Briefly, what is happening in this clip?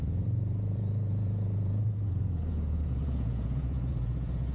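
Car driving, with a low engine drone whose pitch steps up and down as the car speeds up and slows, over road noise.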